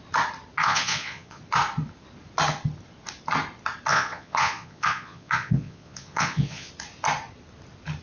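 Clear homemade glue-and-borax slime pressed and poked with the fingers, giving irregular sharp sticky clicks and pops about twice a second, then a longer wet crackling squelch near the end.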